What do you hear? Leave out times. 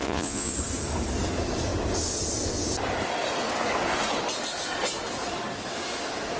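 Double-stack container freight train passing close by: steel wheels clacking over the rails, with high-pitched wheel squeal at a few points.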